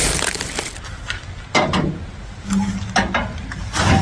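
Steel bear-proof garbage bin being opened and used: several sharp metal clanks and knocks from its latch and lid as garbage goes in.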